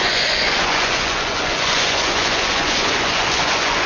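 Soft rustling of a crinkled heko obi sash as its bow loops are fluffed out by hand, a few faint brushes over a steady background hiss.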